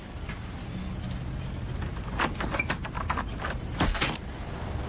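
Keys jangling and clicking in a door lock, then the door opening and catching on its chain lock with a sharp clack about four seconds in.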